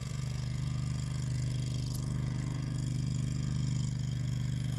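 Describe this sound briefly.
Engine of an Agria 9600 remote-controlled tracked mower running steadily, getting louder as the mower comes closer.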